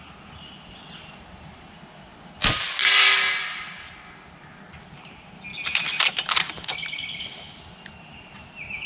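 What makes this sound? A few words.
air rifle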